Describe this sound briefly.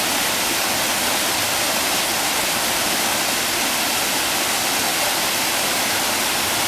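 Steady rush of water tumbling over the boulders of a rocky stream.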